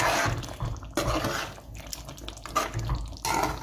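A slotted spoon stirring chicken karahi, a thick, oily curry sauce with chicken pieces, in a metal pan: wet, sloshing stirring sounds in four short bursts, the first the loudest.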